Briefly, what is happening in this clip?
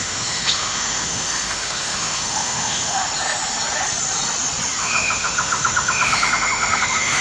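Outdoor nature ambience: a steady, high-pitched chirring of insects.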